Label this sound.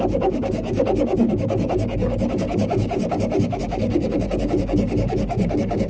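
hand saw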